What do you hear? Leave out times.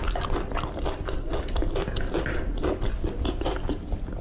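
Close-miked chewing with frequent crisp crunching bites as a person eats raw chive stalks and onion with rice and curry.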